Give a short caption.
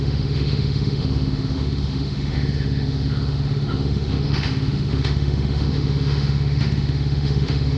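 A steady low engine drone, like a motor running nearby, holding one pitch throughout.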